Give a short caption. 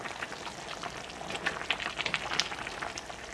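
Wooden spoon stirring a pot of chicken soup thick with chunks of vegetable and greens: wet sloshing with soft scrapes and knocks against the pot, over a steady hiss from the pot on the heat.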